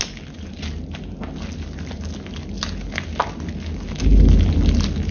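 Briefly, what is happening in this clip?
Sticky shaving-cream slime, just dosed with borax activator, being kneaded and squeezed by hand on a wooden table: wet squelches and small crackling pops.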